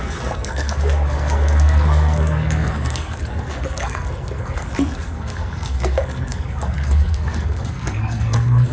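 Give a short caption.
Swimming-pool water sloshing and lapping as a person jogs in place in it chest-deep, with a low rumble that swells and fades a few times.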